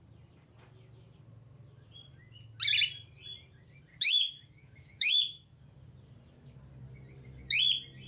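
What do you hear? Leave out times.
Cockatiel chirping softly.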